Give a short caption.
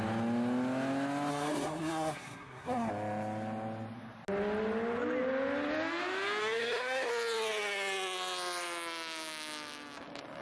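Vehicles accelerating hard past through the gears.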